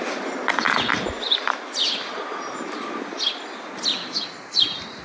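Small songbirds chirping: a scattering of short, high calls, each sliding down in pitch, over a faint steady outdoor hiss.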